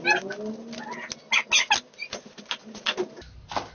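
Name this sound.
animal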